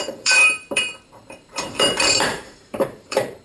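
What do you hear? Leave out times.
Metal mounting bracket, bolts and washers clinking and clattering as they are handled and set against a boat's jack plate.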